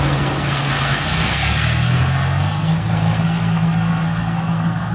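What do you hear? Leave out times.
A motor vehicle passing.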